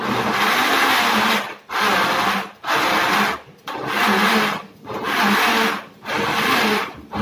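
Small single-serve bottle blender run in short pulses: about seven bursts of roughly a second each, its motor whirring and chopping, with brief stops between presses.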